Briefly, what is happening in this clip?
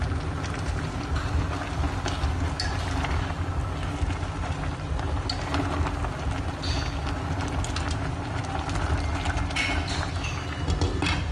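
A steel pot of greens boiling, stirred with chopsticks that tap and click against the pot.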